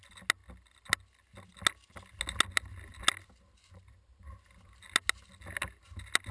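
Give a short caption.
Knocking, rattling and rubbing from a camera mounted on an airsoft rifle as it is carried through the woods, with irregular clicks and a constant low rumble, mixed with footsteps in leaf litter.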